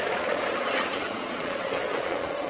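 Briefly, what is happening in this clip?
Dyson DC14 upright vacuum running over a hard concrete floor, its motor whining steadily while the spinning brushroll crunches and clicks on small debris as it picks it up.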